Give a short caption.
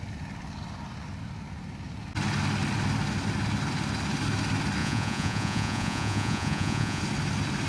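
1960s Massey Ferguson 400 combine harvester working in standing barley: a steady engine drone with the machinery's clatter.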